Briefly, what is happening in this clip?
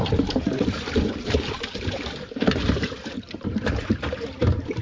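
Water spraying and splashing into a bass boat's livewell from its aerator, mixed with handling noise.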